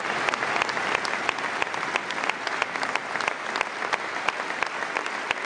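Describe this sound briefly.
Stadium crowd applauding steadily, with many individual hand claps standing out.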